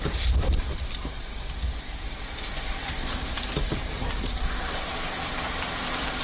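2003 Honda Accord running and rolling slowly, heard from inside the cabin as the car is test-driven on freshly replaced front brake pads: a steady low rumble of engine and tyres.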